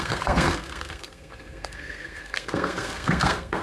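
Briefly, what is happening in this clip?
Clear plastic bags around speakers crinkling and rustling as a hand handles them inside a divided cardboard carton, with a few sharp knocks. The sounds come in irregular spells.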